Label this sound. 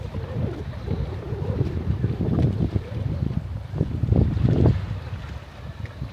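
wind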